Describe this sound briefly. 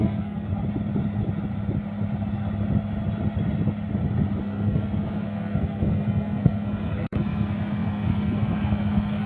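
Caterpillar D6R crawler bulldozer's diesel engine running steadily under load as it pushes soil with its blade, over the irregular clatter of its steel tracks.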